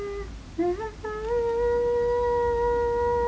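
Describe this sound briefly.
A woman softly humming a tune.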